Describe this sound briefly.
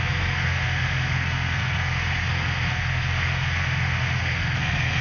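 Cessna Hawk XP II's Continental IO-360 six-cylinder engine and propeller droning steadily in level flight, with wind rushing over the outside-mounted microphone.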